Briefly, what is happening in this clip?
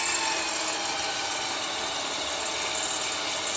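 Cordless drill running steadily under load, boring a rosette-weld hole through a steel frame tube.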